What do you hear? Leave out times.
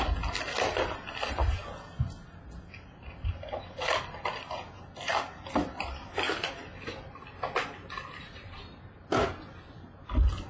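Hands handling trading cards and rigid plastic card holders on a tabletop.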